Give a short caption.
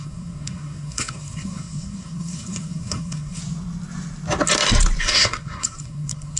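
Close handling of fishing line and a metal snap while a knot is tied and pulled tight with fishing pliers: short scraping rustles and small metallic clicks.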